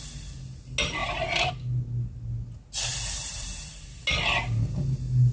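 Hot frying oil ladled onto thinly sliced garlic, hissing in two sizzling bursts about three seconds apart, each fading over about a second. Each burst is followed by a short scrape and clink of a metal ladle against the wok.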